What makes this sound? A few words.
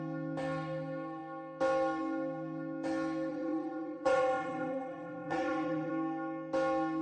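church bell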